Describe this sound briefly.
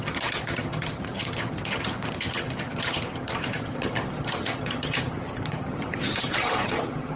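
A Shetland sheepdog chewing a hard treat.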